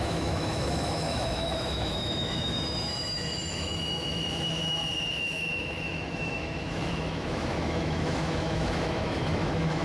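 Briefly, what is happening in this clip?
Empty autorack freight cars rolling past: a steady rumble of steel wheels on rail.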